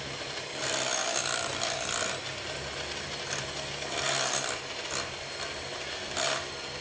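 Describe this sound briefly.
Electric hand mixer with a single beater running at a steady hum while whipping a granulated-sugar scrub in a glass measuring jug.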